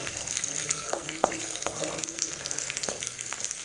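Sliced shallots, garlic and a green chilli sizzling in hot oil in a metal pan, stirred with a wooden spatula, with a few short scrapes of the spatula.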